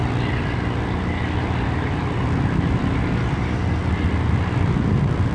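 Conrail diesel locomotives working hard under load as they haul an intermodal train up the grade, a steady low engine rumble that grows a little louder near the end as the train approaches.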